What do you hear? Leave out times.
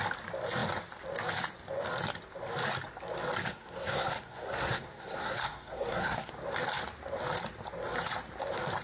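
Brastemp Ative 11 kg top-load washing machine in its wash agitation.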